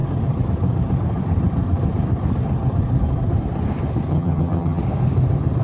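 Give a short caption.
Small open fishing boat's engine running steadily while underway, with water rushing along the hull.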